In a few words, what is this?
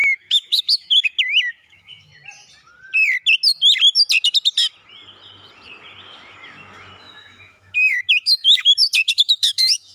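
magpie-robin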